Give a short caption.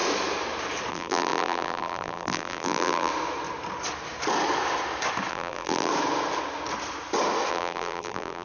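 Tennis rally on a clay court.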